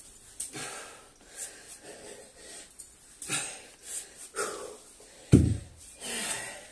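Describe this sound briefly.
A man breathing hard and exhaling in short puffs during an exercise set.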